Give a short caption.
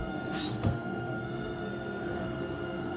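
Hydraulic forging press running with a steady whine while its punch is driven into a red-hot steel billet to punch a hatchet eye, with a few sharp knocks scattered through.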